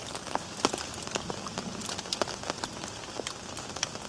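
Wood campfire of big logs crackling, with irregular sharp pops over a steady hiss.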